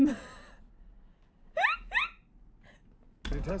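A person laughing: a held, drawn-out laugh sound ends with a breathy exhale, then come two short, high squeaks that rise sharply in pitch about half a second apart. Speech starts near the end.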